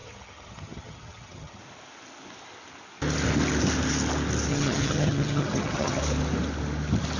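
A faint low background, then about three seconds in a boat engine's steady hum cuts in abruptly, with wind buffeting the microphone and water noise.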